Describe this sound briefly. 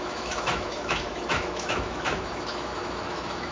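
Cold brew draining from a cheesecloth pouch of coffee grounds held in a sieve over a pitcher: faint, irregular drips into the liquid over a quiet room.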